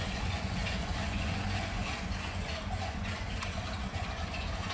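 Offshore powerboat's engines idling in gear at dead slow, a low, steady rumble.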